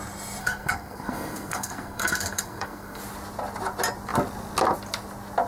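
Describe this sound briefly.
Irregular clicks and knocks of test leads with banana plugs being handled and pushed into the rear input jacks of a Keithley 199 multimeter, with its open metal case being shifted on the bench.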